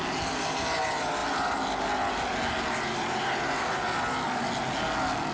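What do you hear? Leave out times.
Vintage racing car engines at high revs as cars pass one after another, among them a Corvette Sting Ray's V8. Their engine notes rise and fall continuously.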